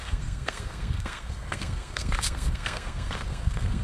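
Footsteps of a person walking on a pavement, a step about every half second, over a low rumble.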